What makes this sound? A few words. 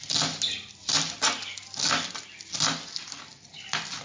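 knife chopping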